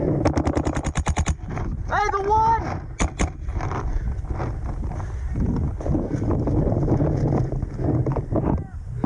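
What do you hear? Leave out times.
Paintball markers firing rapid strings of shots.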